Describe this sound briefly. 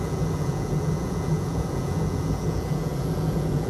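Steady low hum and rumble of a fan-driven bench machine.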